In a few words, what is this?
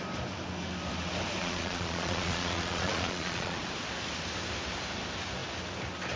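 building collapse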